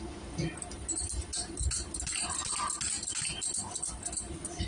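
Bangles on the wrist clinking in quick, irregular light ticks while the hands roll small balls of dough. The clinking starts about a second in and stops near the end.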